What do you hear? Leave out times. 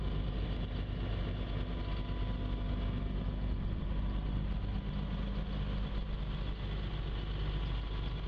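2011 Challenger MT645C tractor's six-cylinder diesel engine running steadily at idle.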